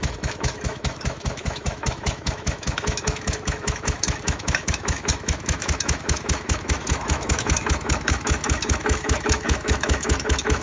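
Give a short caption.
Ruston Hornsby single-cylinder stationary engine running at a steady rapid beat, belt-driving a reciprocating power hacksaw.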